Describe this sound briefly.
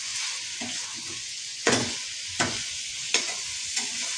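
Chicken pieces frying in oil in a non-stick pan, a steady sizzle, while a metal spoon stirs them and now and then clicks and scrapes against the pan.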